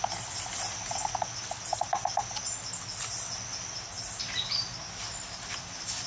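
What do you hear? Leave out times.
Forest ambience: a steady high-pitched drone of crickets or other insects, with scattered bird chirps.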